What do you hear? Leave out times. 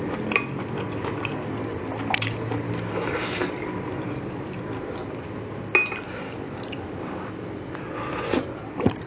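A person eating rice and boiled pork with his fingers: chewing and wet mouth sounds, with scattered sharp clicks of a spoon against dishes and a bowl of broth.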